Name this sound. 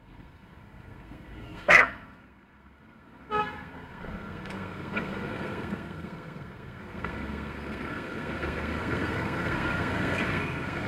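traffic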